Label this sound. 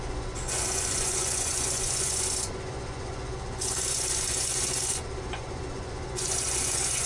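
disc sander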